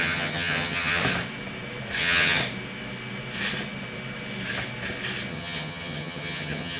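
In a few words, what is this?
robot motor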